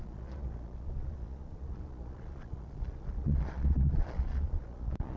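Wind rumbling on a camcorder microphone, with footsteps crunching through dry leaf litter. The rumble and crunching swell louder about three and a half seconds in, and the sound cuts out for an instant near the end.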